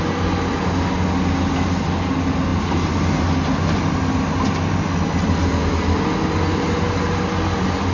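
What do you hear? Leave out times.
Heavy diesel excavator engine running steadily under load.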